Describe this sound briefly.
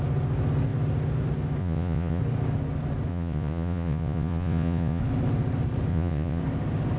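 Freight train of ballast hopper cars rolling past close by: a steady, loud rumble of steel wheels on the rails.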